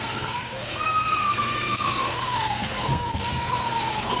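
Kitchen tap running onto diced potatoes in a wire-mesh colander in a stainless steel sink, splashing as a hand rubs the potatoes clean. A faint, slowly wavering tone rides over the steady rush of water.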